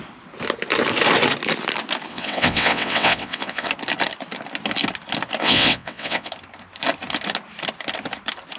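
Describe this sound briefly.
Close rustling and crinkling with many small irregular clicks and crackles, like gear or clothing being handled near the microphone.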